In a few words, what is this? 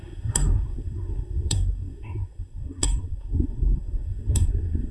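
computer mouse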